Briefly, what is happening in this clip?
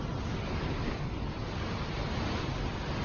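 Heavy surf breaking and washing over sandstone rocks, a continuous rushing wash that surges louder mid-way, with wind buffeting the microphone.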